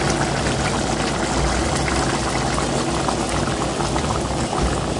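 Pot of broth-based seafood sauce bubbling steadily on the stove, with a continuous crackle of small bubbles popping.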